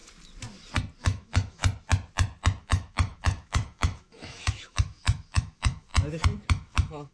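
A hammer tapping smooth river stones down into wet concrete: sharp, even taps about three a second, starting about half a second in, with a short pause near the end before they resume.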